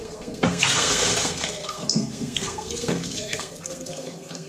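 Rubber grout float being scrubbed over the grid insert of a water-filled grout washing bucket: water sloshing and splashing, with a burst at each of several strokes.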